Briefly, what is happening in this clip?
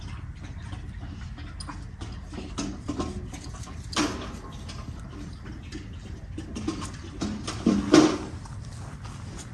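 An American bully dog moving about on grass close by.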